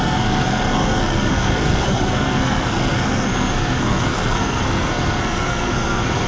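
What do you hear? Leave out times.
MCW Metrobus's Cummins ISC Euro IV six-cylinder diesel engine running, a steady drone with thin whining tones that slowly rise and fall.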